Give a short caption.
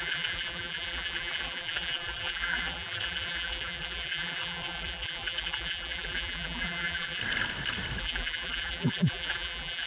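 Underwater ambience heard through a camera housing: a faint steady hiss with scattered small clicks and crackles.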